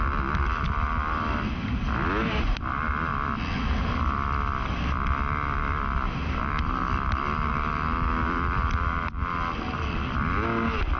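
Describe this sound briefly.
Motocross bike engine revving up and down over and over while being raced, its pitch rising and falling with the throttle and gear changes.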